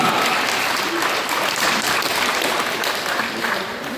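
Scattered hand-clapping from a small audience, many separate claps that thin out and grow quieter over a few seconds.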